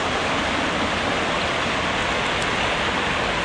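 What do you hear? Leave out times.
Steady rush of muddy landslide runoff flowing down a paved road: a constant, even hiss of moving water.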